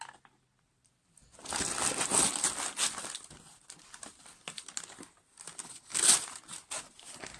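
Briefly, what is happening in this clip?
Brown paper packaging being crumpled and rustled by hand as a parcel is unwrapped.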